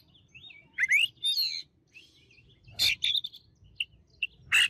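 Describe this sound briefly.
Oriental magpie-robin singing loudly in quick, varied phrases of whistled notes mixed with sharp, harsh notes, with short pauses between phrases.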